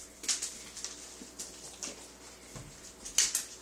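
A few separate sharp clicks and taps, with a louder pair near the end.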